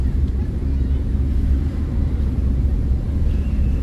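Car cabin noise while driving: a steady low rumble of engine and tyres on the road, heard from inside the car.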